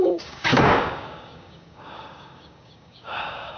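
A wooden front door slams shut with one sharp bang about half a second in, just after a short wavering voice-like sound fades. Two heavy gasping breaths follow.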